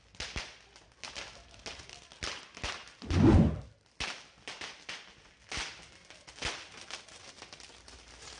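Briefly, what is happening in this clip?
Fireworks on a torito, a bull-shaped frame of fireworks carried by a person, going off.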